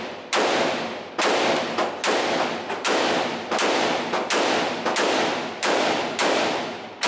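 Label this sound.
rifle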